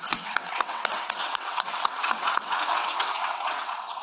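Audience applause, with one pair of hands close to the microphone clapping steadily about four times a second. The near claps stop about two and a half seconds in and the rest of the clapping fades toward the end.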